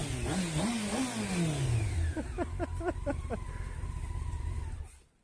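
Motorcycle engine revving and then winding down, over a steady rushing noise. A voice is heard briefly about halfway, and the sound drops away about four and a half seconds in.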